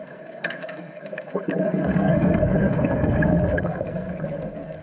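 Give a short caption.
Scuba diver's breathing heard through an underwater camera housing.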